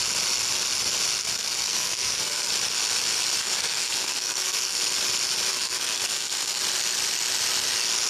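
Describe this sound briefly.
Biax electric power scraper running steadily, its reciprocating blade scraping a cast-iron dovetail way to take down the high spots shown by the ink transfer.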